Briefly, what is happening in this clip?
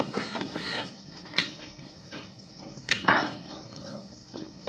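Close-up eating sounds of a person chewing rice and chicken curry: irregular wet smacks and small clicks of the mouth.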